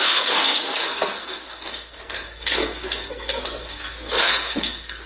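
A loud clatter as a child tumbles onto a hardwood floor, followed by scattered knocks and scrapes as she comes to rest.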